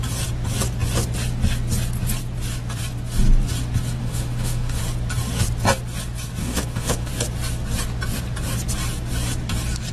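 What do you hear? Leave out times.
Paintbrush dry-brushing paint onto a wooden board.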